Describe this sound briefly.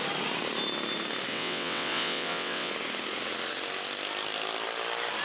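Busy street traffic: motorcycles and cars passing close by, a steady mix of small engines and tyre noise on asphalt.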